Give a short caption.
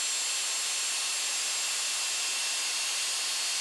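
Rolls-Royce Marine Spey gas turbine running steadily on a test stand, heard at its intake: a loud, even rush with several steady high whining tones.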